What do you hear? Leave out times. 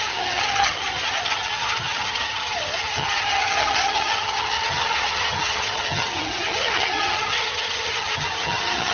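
Radio-controlled model racing boats running on the water, their motors making a whine that wavers and glides up and down in pitch over a steady rushing noise.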